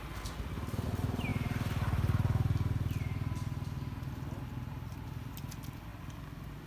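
An engine passing by, swelling about a second in and fading away over the next few seconds. Two short high chirps sound over it.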